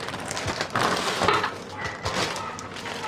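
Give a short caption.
Wet, raw pig trotters being tipped out of a plastic bag and handled on a stainless-steel tray: irregular wet sloshing and splashing.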